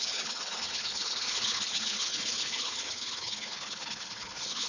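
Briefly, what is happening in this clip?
Sandpaper scraping back and forth over a mild steel karambit blade in quick repeated strokes as it is hand sanded. The sound stops and changes character abruptly several times.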